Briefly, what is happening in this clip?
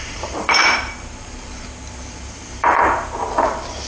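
Kitchen clatter of a chef's knife and plastic cutting board as chopped garlic is scraped off the board: a few scattered knocks.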